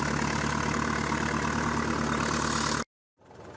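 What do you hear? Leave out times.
IMR Rakovica 60 tractor's diesel engine running steadily under load while pulling a plough through the soil.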